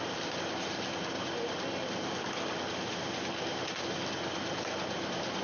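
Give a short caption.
Steady machine hum in a shop, with a few sharp clicks and rattles of clear plastic fudge tubs being picked up and set down.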